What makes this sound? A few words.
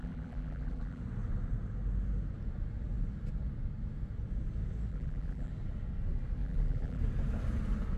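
car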